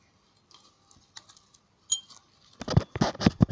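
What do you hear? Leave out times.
Handling noise: scattered small clicks and scrapes of gloved hands and tools.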